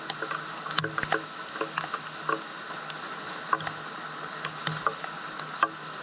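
Rain pattering, with irregular sharp drips striking close by over a steady hiss and a steady low hum.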